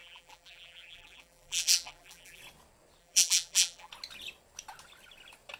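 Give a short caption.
Pet budgerigars chattering: a soft, continuous warble broken by frequent sharp, loud chirps at irregular intervals.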